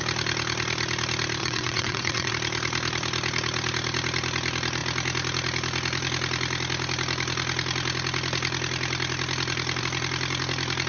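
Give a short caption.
Volkswagen 1600 single-port air-cooled flat-four running on a test stand on its first run, turning a cut-down Piper J3 Cub wooden propeller.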